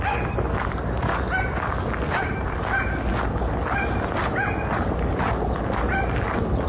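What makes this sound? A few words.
footsteps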